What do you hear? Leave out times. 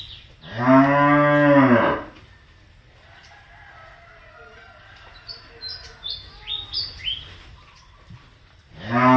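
Crossbred beef cattle mooing.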